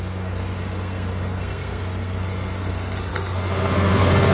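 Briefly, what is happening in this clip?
Heavy diesel road machinery running steadily.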